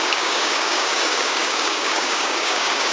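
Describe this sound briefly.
Fast mountain river rushing and tumbling over boulders in pocket-water rapids, a steady, loud rushing hiss.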